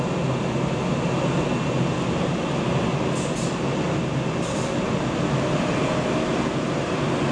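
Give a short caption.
A locomotive-hauled passenger train running on the rails, giving a steady rumble of wheels and coaches.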